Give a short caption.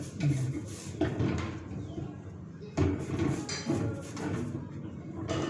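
Metal wire guard of an electric fan being scrubbed and handled at a kitchen sink: irregular clinks, rattles and scraping of the thin wire grille.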